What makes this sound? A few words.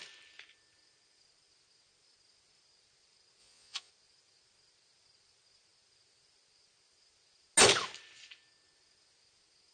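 rifle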